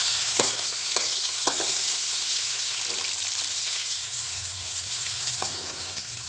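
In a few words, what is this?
frying onions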